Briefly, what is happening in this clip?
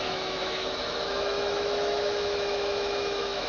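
Vacuum cleaner running steadily.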